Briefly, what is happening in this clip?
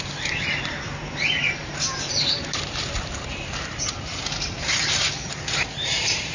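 Thin kite paper of a small red paper kite rustling and crinkling in the hands as it is bent and folded, with scattered soft clicks and a few short high chirps over a low steady hum.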